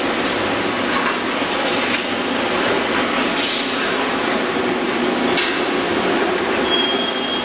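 Running noise of an automated machining cell with CNC vertical lathes, conveyors and gantry robots: a steady mechanical hum with faint rattles and clicks. A short high tone sounds near the end.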